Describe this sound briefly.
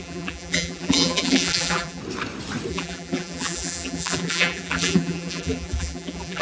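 A person chewing a mouthful of food, with a few sharp clicks of a fork against a plate.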